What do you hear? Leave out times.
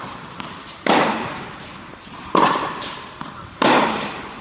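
Tennis rally.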